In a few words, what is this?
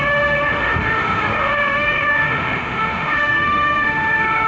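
siren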